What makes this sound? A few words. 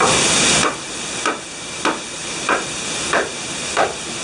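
axe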